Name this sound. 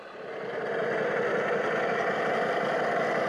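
RC truck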